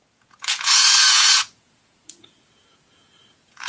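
Compact 35mm point-and-shoot film camera taking two shots about three seconds apart: each a sharp shutter click followed by about a second of the motor whirring as it winds the film on to the next frame.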